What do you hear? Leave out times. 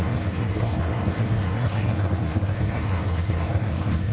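Dirt-track race car engines idling, a steady low rumble.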